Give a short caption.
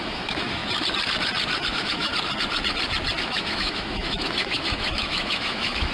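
A knife scraping scales off a fresh river fish against a stone, as a run of quick, irregular scraping strokes. It opens with a brief low rumble.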